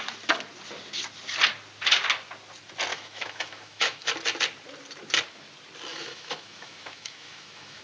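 Papers and books being shuffled and handled on a tabletop: an irregular run of rustles and light knocks that dies away about seven seconds in.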